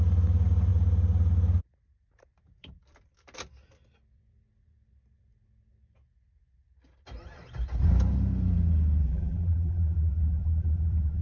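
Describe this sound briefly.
Jeep Wrangler TJ's 4.0-litre inline-six idling.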